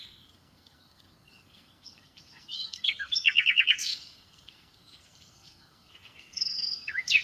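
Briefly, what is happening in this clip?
Common nightingale singing.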